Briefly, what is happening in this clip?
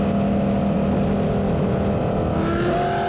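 Cammed LS3 V8 of a Holden Commodore sedan, heard from its exhaust end: cruising steadily.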